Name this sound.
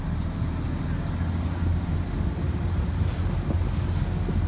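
boat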